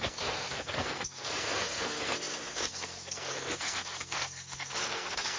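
Compressed air hissing from a blow-gun nozzle as it blows out the ports and bores of a cleaned Lucas diesel injection pump housing, with a few brief breaks as the nozzle moves. Faint sustained tones sit underneath the hiss.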